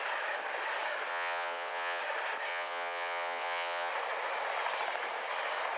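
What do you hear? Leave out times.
A Freightliner freight train of bogie coal hopper wagons, hauled by a Class 66 diesel, rolling past at speed.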